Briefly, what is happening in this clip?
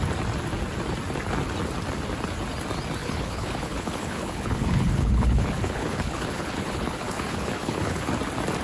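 Heavy rain falling steadily.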